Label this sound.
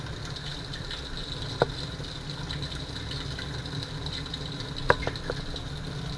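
machine hum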